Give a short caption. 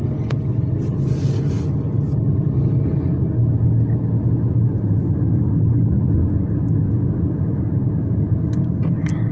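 A car driving.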